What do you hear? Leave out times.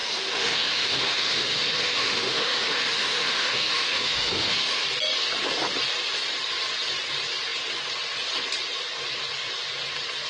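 Veal, sliced onions and freshly added diced tomatoes frying in oil and margarine in a metal pot, sizzling steadily.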